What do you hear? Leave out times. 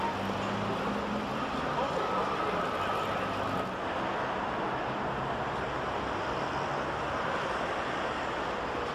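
City street sound of passers-by talking and traffic, with a Metrolink T68 tram approaching the stop.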